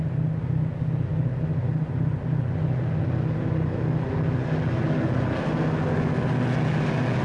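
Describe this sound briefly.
Grand Trunk Western EMD SD40 diesel locomotives passing under power, their 16-cylinder two-stroke engines running steadily.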